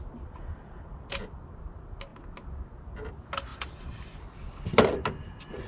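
Scattered light clicks and knocks of a funnel and tools being handled over a stopped engine, with a louder short clatter about four and a half seconds in.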